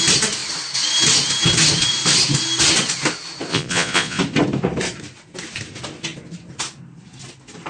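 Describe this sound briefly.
A power screwdriver whines in short repeated runs, with knocks and clatter from plasterboard being handled.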